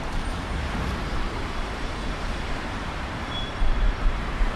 Coenhavenweg, Amsterdam, Nederland - Wasted Sound De Ring
The wasted sound of the Amsterdam ring road.
Noord-Holland, Nederland, 6 November 2019, ~13:00